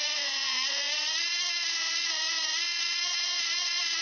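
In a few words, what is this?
model engine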